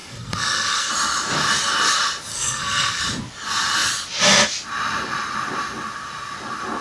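Slow, rasping hand strokes of a needle file and polishing stick across a silver-steel cam lobe nose, profiling the nose radius by hand, with one much louder stroke a little past halfway.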